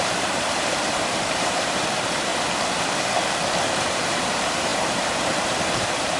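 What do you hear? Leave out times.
Muddy floodwater rushing through a swollen wadi over stones and scrub: a steady, loud rush of water.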